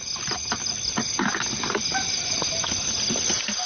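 A steady high chirring of night insects such as crickets, with scattered clicks and rustles of footsteps through vegetation, several close together about one and a half seconds in.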